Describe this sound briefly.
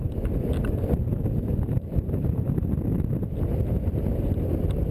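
Steady, loud wind noise from the airflow of a hang glider in flight buffeting the camera's microphone, with a few faint clicks here and there.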